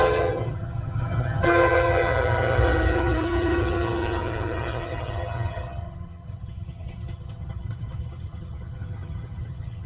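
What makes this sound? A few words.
freight train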